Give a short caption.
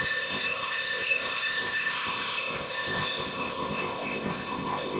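Milwaukee Road 261, an S3-class 4-8-4 steam locomotive, hissing steam as it passes.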